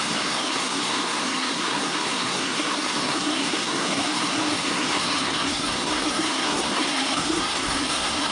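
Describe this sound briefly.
Carriage band sawmill running steadily, its band blade sawing lengthwise through a log.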